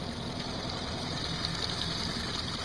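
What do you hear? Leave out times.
Boat motor running steadily at trolling speed.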